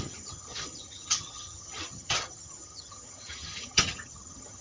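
Scattered light knocks and clicks, like footsteps and handling on wooden planks, about half a dozen, the sharpest about four seconds in. Under them runs a faint steady high insect drone.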